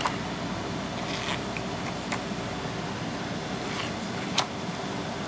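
Pages of a glossy paper booklet being turned by hand: a few short rustles and crisp ticks, the sharpest about three-quarters of the way through, over a steady background hum.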